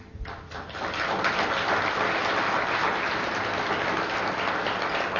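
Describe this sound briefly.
Audience applauding.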